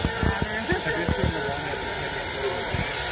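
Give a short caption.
Standing steam locomotive hissing steadily, Strasburg Rail Road No. 475, a 4-8-0, with scattered crowd voices and a few low thumps.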